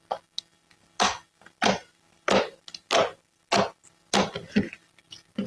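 Clear slime mixed with makeup being pressed and worked by hand, giving a run of six sharp pops about two-thirds of a second apart, with a few smaller clicks around them.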